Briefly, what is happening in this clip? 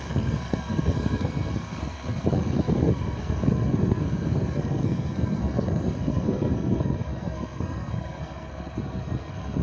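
Farm tractor's engine running steadily under load as it pulls a plough, with gusts of wind rumbling on the microphone.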